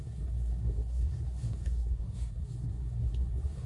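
A car driving slowly: a steady low rumble of engine and tyres.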